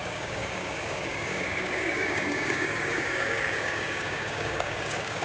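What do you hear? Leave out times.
HO-scale model train running on the layout's track: a steady rolling rumble with scattered clicks of the wheels over rail joints.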